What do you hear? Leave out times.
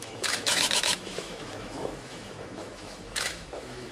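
DSLR camera shutter firing.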